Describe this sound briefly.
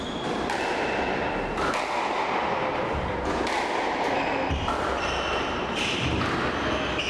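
Squash rally.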